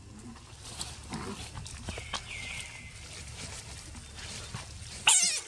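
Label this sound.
animal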